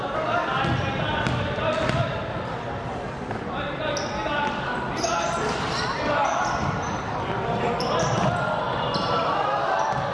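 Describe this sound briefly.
Basketball game in a large indoor sports hall: a ball bouncing on the wooden court amid players' voices calling out, loud and continuous throughout.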